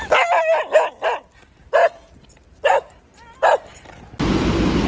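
A small curly-coated dog giving short barks, about one a second. Near the end a steady rush of street noise comes in suddenly.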